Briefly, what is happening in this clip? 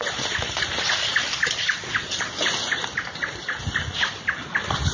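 Brush and leaves rustling as someone pushes quickly through dense vegetation.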